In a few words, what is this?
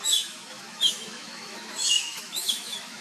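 monkey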